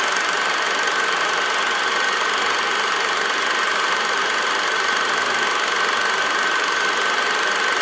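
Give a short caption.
8mm film projector running: a steady mechanical whirr and clatter with a constant high whine.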